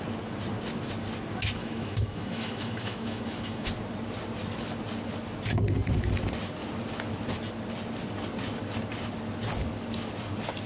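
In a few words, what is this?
kitchen knife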